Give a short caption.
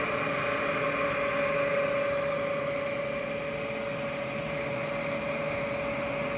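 Steam boiler plant machinery running.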